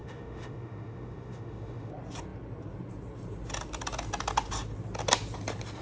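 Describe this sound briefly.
Scissors snipping cardstock, cutting small notches.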